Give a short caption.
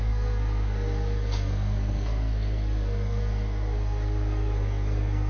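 John Deere 2025R compact tractor's three-cylinder diesel engine running steadily as the tractor drives about with its loader, with a few light clanks.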